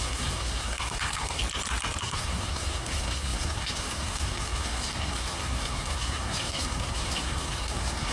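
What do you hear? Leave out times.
Computer use.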